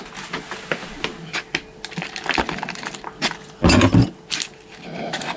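Potting compost and plastic seed cell trays being handled: soft rustling and small clicks as soil is pressed in by hand, with one louder knock about three and a half seconds in.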